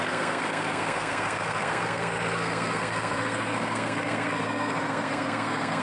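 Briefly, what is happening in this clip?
Deutz D6006 tractor's air-cooled four-cylinder diesel running at a steady idle.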